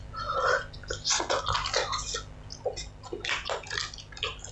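Close-miked eating sounds: irregular wet smacks and clicks of chewing, with roast chicken being torn apart by hand.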